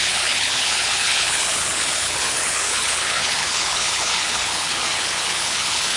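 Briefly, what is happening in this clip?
Hot-water pressure washer's jet blasting asphalt: a loud, steady hiss and spatter of water on the pavement, with a steady machine hum underneath.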